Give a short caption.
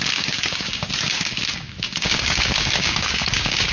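A firing line of M4 and M27 5.56 mm rifles shooting at once: many rapid, overlapping shots forming a dense crackle.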